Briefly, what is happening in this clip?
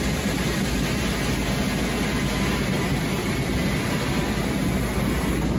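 Frick circular sawmill driven by a Caterpillar engine, running steadily with a deep engine hum while the saw works a log.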